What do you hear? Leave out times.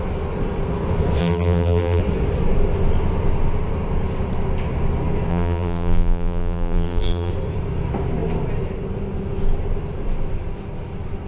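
MAN A22 city bus running in service, heard from on board: a continuous engine and drivetrain drone whose note changes pitch several times, with scattered short rattles and clicks.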